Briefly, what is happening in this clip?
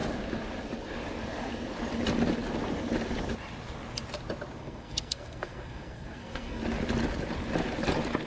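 Mountain bike rolling fast along a dirt trail: a continuous noise of knobby tyres on dirt, with the bike clicking and rattling over bumps.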